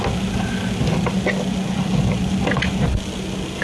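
Scattered light clicks and taps of a screwdriver blade and small faucet parts as rubber O-rings are pried off a faucet body, with a duller knock about three seconds in.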